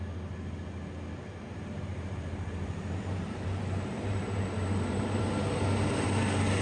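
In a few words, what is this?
diesel railcar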